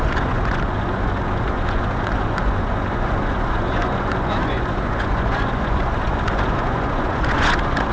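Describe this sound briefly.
Car engine running as the car drives along an open road.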